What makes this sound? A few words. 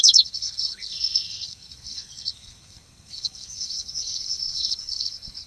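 animal call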